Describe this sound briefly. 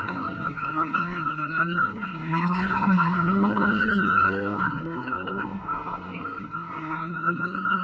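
Nissan Silvia S14 drifting in continuous circles.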